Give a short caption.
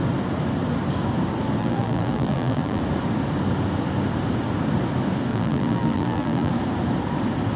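A steady rush of city noise, with a faint siren in the distance wailing slowly up and down.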